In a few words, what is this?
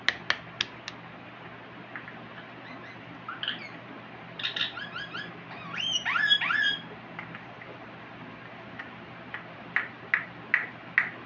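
parakeet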